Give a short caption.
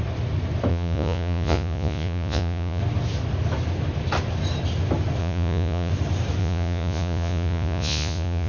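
Chinese cleaver chopping roast goose on a thick wooden chopping block.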